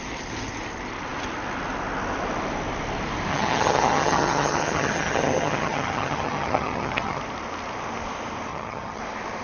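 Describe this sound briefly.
Road traffic.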